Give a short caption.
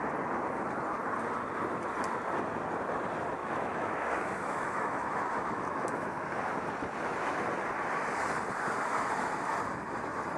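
Steady rush of wind over the microphone of a camera on a moving vehicle, with the vehicle's running and road noise underneath. It holds level throughout, with no distinct events.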